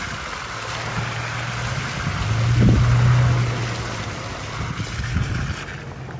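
Toyota Tacoma pickup driving slowly over a rough dirt and grass trail. Its engine hum rises about two seconds in and eases off again, over a steady rushing noise.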